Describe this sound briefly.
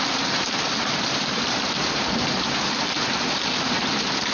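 Heavy downpour of rain mixed with pea-sized hail pelting a wooden deck, a steady dense hiss with many small sharp ticks of hailstones striking through it, sounding like popcorn at times.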